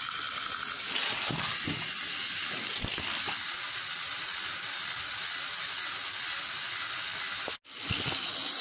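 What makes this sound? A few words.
toy train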